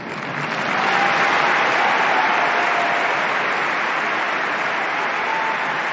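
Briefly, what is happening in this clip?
Large audience applauding.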